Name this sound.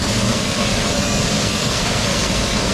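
deep-frying oil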